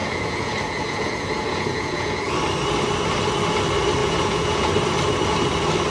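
Electric stand mixer running steadily, beating cookie dough in its metal bowl. About two and a half seconds in, its whine steps up in pitch and gets a little louder as the speed is raised.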